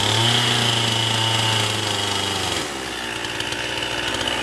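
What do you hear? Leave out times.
Chainsaw cutting wood.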